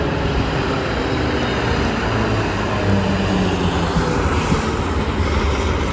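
Road traffic at an intersection: a steady low engine drone, with a heavy diesel truck's engine growing stronger from about halfway through as it approaches.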